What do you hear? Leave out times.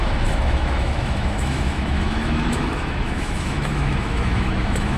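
A car passes along the wet street.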